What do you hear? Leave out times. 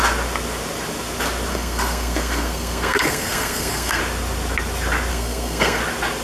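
Pet hedgehog moving about beside its food bowl on a plastic floor: scattered small scrapes, clicks and knocks at irregular moments, over a steady low hum.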